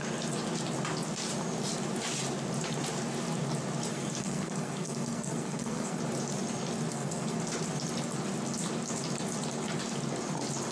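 Ferrets lapping and licking soupy food from bowls: faint, irregular wet clicks and smacks.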